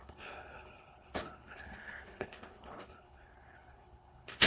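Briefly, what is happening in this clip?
A few sharp clicks of small parts being handled on a workbench.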